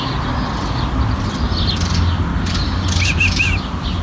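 Tits chirping, short high notes with a quick run of about four chirps near the end, over a low steady rumble.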